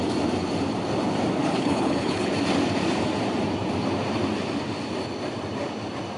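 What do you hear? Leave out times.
Siemens Combino light-rail trams running on street track.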